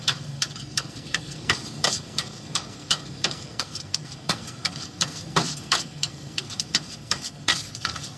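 Metal ladle knocking and scraping against a steel shawarma tray as shaved chicken is chopped and tossed, in sharp clanks about two or three a second at an uneven pace, over a steady low hum.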